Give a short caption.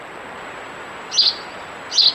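Birds calling.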